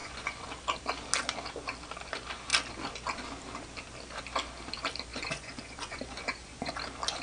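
Close-miked chewing of grilled sausage: soft, irregular wet clicks and smacks from the mouth, over a faint steady low hum.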